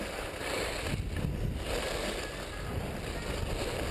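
Wind rushing over the microphone of a camera carried downhill on skis, a steady low rumble with the hiss of skis sliding on packed snow.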